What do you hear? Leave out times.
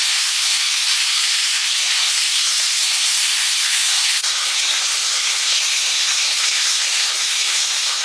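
Prawns frying in hot oil in an iron wok: a steady, loud sizzle.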